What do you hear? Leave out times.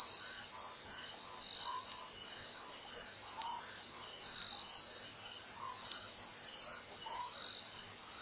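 Night chorus of crickets trilling steadily in a high band.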